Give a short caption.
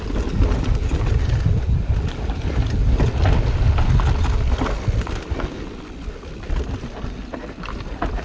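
Mountain bike descending a rough downhill trail at speed: tyres on dirt and rock, the bike rattling and clattering over bumps, with wind buffeting the microphone. It comes in louder and quieter stretches.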